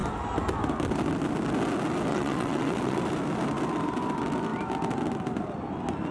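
A fireworks display at full intensity: a dense, continuous barrage of shell bursts and crackling stars, with sharp cracks early on.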